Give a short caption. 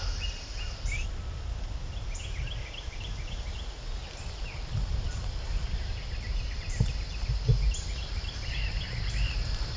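Wild turkeys gobbling several times, each gobble a quick run of short notes.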